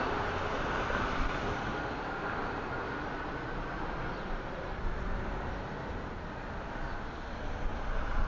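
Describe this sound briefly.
Road traffic on the street, cars driving past in swells over a steady traffic roar.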